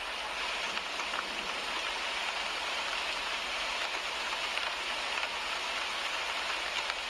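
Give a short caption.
Steady rain falling on a car windshield: an even hiss with faint scattered drop ticks.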